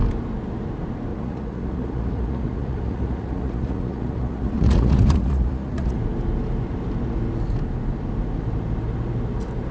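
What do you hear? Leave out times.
Car driving along a street, heard from inside the cabin: a steady low rumble of engine and tyres.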